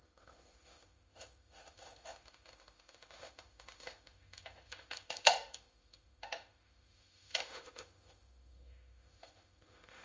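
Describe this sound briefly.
Wooden-soled clogs stamping on and crushing an empty tin food can on concrete: sharp metallic crunches and clanks at uneven intervals as the can buckles flat, a few of them much louder than the rest.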